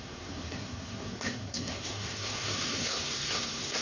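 Slotted metal spatula stirring and scraping in a karahi as mixed spice powder fries in oil with onions and ginger-garlic paste. Two sharp clinks of the spatula on the pan about a second in, then a sizzle that grows louder with repeated scraping strokes.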